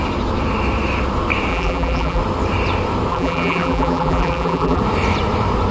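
Insects chirping in the grass: a regular series of short, high chirps, a little more than one a second, over a steady low background noise, with one brief click about one and a half seconds in.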